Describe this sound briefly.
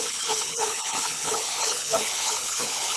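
A walking granny toy's motor and gears whirring steadily, its walking mechanism making a regular pulsing.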